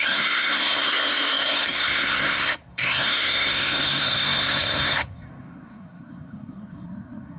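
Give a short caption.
ONEVAN 21V brushless cordless rivet gun running its motor to pull and set rivets.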